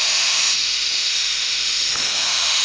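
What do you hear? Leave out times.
Steady hiss throughout.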